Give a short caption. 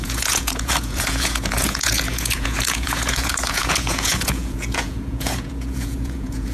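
A wax-paper pack of 1990 Fleer basketball cards being torn open.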